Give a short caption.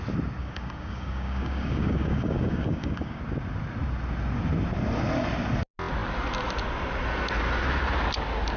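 Jelcz 120M city bus running in street traffic, heard through heavy wind rumble on the microphone.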